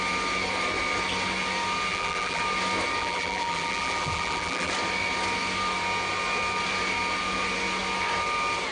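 Dreame T20 cordless stick vacuum running with a steady high motor whine over a rush of air. Near the end it winds down as it is switched off.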